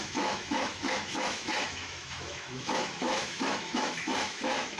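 Half coconut scraped against the serrated blade of a stool-mounted hand coconut grater (kudkuran): rhythmic scraping strokes about three a second, with a short pause about two seconds in.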